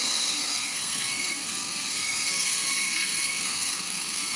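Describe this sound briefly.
Large vertical band saw running and ripping wooden planks into pallet-sized pieces as they are fed through the blade, a steady high hiss of the blade cutting the wood. A few sharp knocks stand out along the way.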